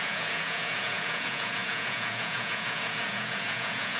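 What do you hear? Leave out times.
Philco countertop blender running steadily at speed, mixing a thin liquid cake batter.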